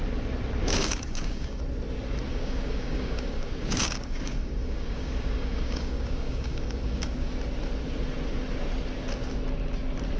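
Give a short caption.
Irisbus Cityclass city bus with its Cursor CNG engine running steadily on the move, heard from the driver's seat: a constant low drone with a steady hum. Now and then a short sharp rattle or knock cuts through, several times over.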